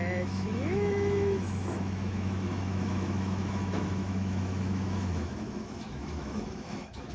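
Steady low motor hum that cuts off about five seconds in, with a short squeaky tone gliding up and holding briefly about half a second in.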